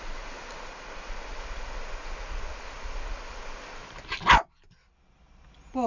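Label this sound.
wind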